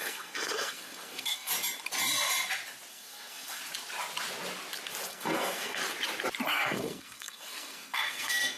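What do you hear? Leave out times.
A person slurping and chewing hand-torn dough soup (sujebi) in several separate bursts, with chopsticks and spoon clinking against the stainless-steel bowl.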